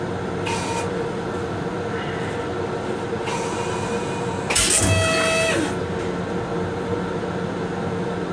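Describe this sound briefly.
Metro-North M7 railcar toilet.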